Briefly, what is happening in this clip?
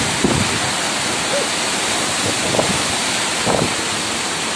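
Heavy tropical downpour with strong wind: a dense, steady hiss of pouring rain, broken by a few faint knocks.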